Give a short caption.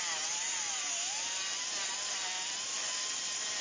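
Small right-angle cut-off tool with a thin cutting wheel running at a high whine over a hiss as it cuts through thick plastic.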